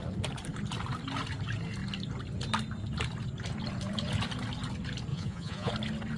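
Water splashing and trickling as pieces of eel are rinsed and rubbed by hand in water, washing off the salt and slime, with many small irregular splashes and drips. A steady low hum runs underneath.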